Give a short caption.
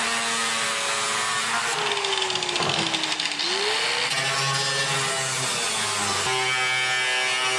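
Angle grinder with a cutoff wheel cutting through a steel drum, a steady whining grind.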